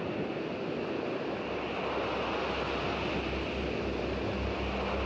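Steady rushing hiss of analog static, swelling in at the start, with a low steady hum joining it about a second in.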